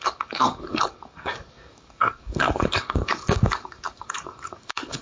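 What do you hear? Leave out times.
Irregular crunching and chewing sounds close to the microphone: a run of sharp crackly clicks and short bursts, standing for a toy dog eating chocolate.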